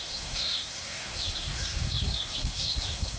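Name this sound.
wind and birds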